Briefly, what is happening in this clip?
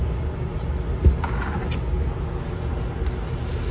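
Metal utensil stirring thick dosa batter in a stainless steel bowl: scraping along the bowl with a few sharp clinks of metal on metal.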